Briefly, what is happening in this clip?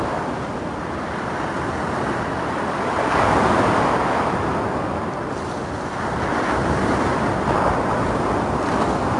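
Small waves breaking and washing up a cobblestone beach.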